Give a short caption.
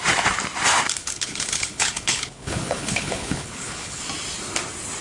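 Rapid close-up clicking, tapping and scraping of skincare packaging being handled, with a bottle cap being twisted open.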